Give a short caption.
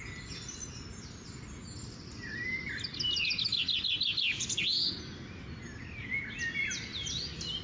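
Birds singing.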